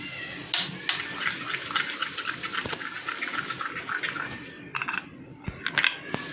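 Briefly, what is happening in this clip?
Raw eggs with chopped onion, tomato and capsicum being beaten in a bowl with a utensil.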